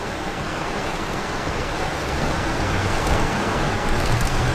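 Water sloshing in a steel wok as gold-panning concentrates are washed down, over a steady rush of running creek water.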